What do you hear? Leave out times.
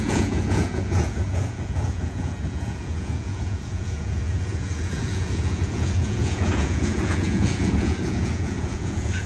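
A freight train passing.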